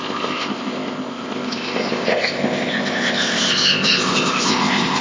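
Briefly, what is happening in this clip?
US Coast Guard MH-65D Dolphin helicopter making a low flyover.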